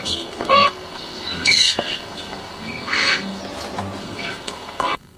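Green-winged macaw squawking: a few short, harsh calls, the loudest about two seconds in.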